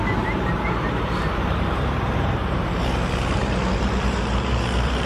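Large farm tractor's diesel engine running steadily under load while pulling a mounted plough.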